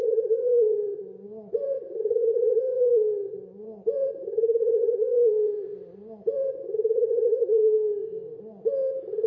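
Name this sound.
dove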